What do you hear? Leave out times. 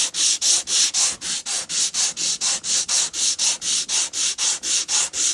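Sandpaper on a small block rubbed by hand over a wood veneer inlay, in quick, even back-and-forth strokes.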